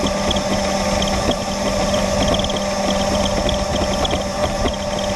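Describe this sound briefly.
Radio-controlled model boat's motor running at a steady pitch, heard close up from on board, with water rushing against the hull as it speeds across the lake.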